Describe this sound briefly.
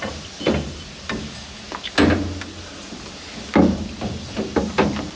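Irregular knocks and clunks from parts and wiring being handled in an old truck's engine bay.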